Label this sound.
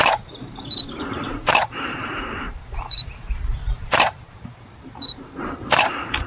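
camera shutter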